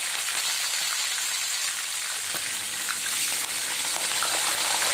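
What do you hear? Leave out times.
Boiled chicken pieces deep-frying in hot oil in a wok.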